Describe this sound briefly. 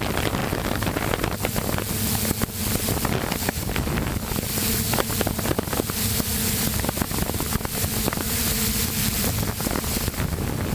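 Electric radio-controlled aircraft's motors and propellers droning steadily in flight, heard from the onboard camera with wind noise on the microphone.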